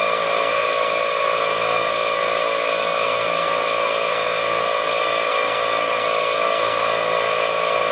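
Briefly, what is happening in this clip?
Milwaukee M12 compact inflator running steadily at a constant pitch, pumping air into an emptied tractor tire.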